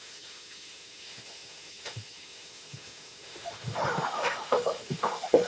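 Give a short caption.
Tap water running into a stainless steel kitchen sink while a pot and bowl are rinsed.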